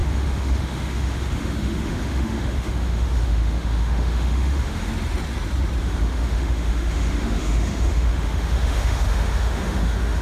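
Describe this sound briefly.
Road traffic noise.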